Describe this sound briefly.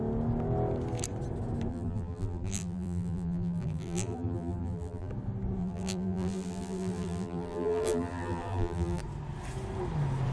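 BMW M340i's B58 turbocharged straight-six, breathing through a Milltek sport downpipe and full exhaust system, pulling through the gears. The pitch climbs under throttle and drops at each shift, several times over, with steady stretches between.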